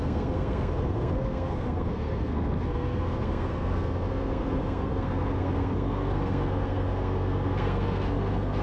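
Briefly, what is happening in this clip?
Off-road vehicle engine running steadily while driving over sand dunes, its pitch shifting a few times, with wind noise on the microphone.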